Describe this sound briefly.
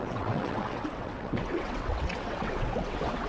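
Kayak moving down a river: water rushing and splashing around the hull.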